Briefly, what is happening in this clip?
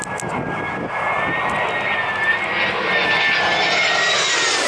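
Jet airliner on approach.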